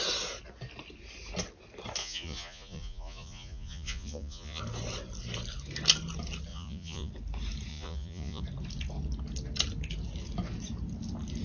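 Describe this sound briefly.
Close-up eating sounds of two people eating rice and chicken curry by hand: chewing, lip smacks and small wet clicks as fingers work the rice on the plates, over a low steady hum.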